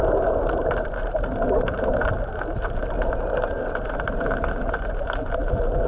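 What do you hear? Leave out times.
Muffled underwater noise from a snorkeling camera: water rushing with constant small crackles and pops.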